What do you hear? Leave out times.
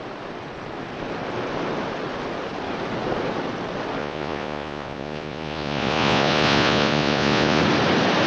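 Ocean surf.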